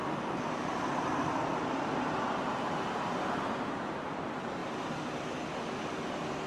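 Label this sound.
road traffic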